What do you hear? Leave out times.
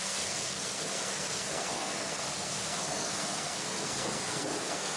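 Pressure washer wand spraying the underside of a John Deere combine harvester: a steady hiss of high-pressure spray, with a faint steady low hum underneath.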